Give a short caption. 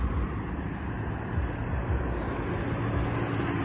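Road traffic.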